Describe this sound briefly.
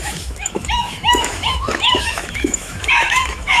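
Dogs barking and yelping repeatedly in many short calls.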